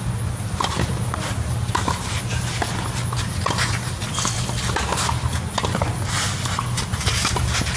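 Tennis rally on a hard court: racket strikes and ball bounces as sharp single pops every second or so, the four loudest in the first two-thirds, over a steady low hum.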